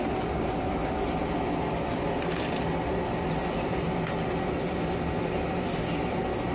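Steady low background hum, with a couple of faint short clicks.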